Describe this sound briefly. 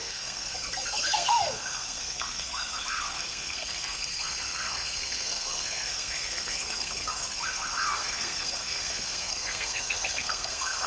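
Rainforest ambience recording: a brook trickling under a steady high-pitched drone.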